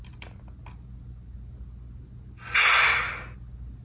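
A few faint clicks, then a short, loud hiss of air that fades within a second, from the Proto-Sound 3.0 sound system of an MTH HO-scale GE ES44AC model diesel locomotive. A faint low hum runs underneath.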